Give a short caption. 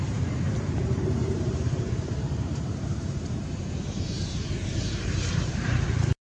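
A motor running steadily with a low drone.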